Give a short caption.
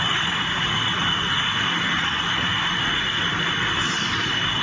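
Steady running noise of a bottle de-palletizer and its conveyor line, with a constant high whine and a low hum underneath.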